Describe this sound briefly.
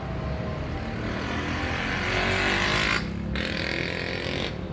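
Road traffic noise with a vehicle passing close.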